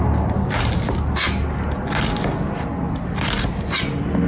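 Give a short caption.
Chef's knife slicing a red onion into half rings on a cutting board.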